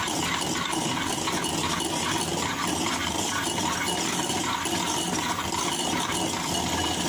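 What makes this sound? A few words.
hand mixer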